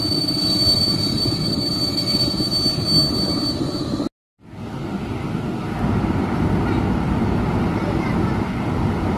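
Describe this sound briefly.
PKP class EP07 electric locomotive hauling an intercity train as it approaches: a steady rumble.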